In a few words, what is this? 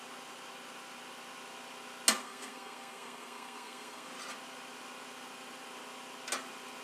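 welder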